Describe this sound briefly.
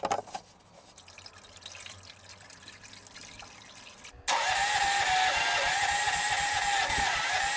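Gas-engine pressure washer running.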